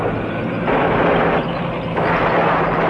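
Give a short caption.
Battle noise on an old film soundtrack.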